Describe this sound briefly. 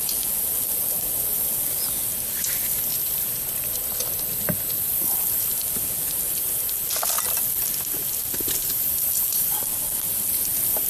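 Bacon sizzling in a small frying pan over a wood fire: a steady hiss with sharp pops and crackles scattered throughout.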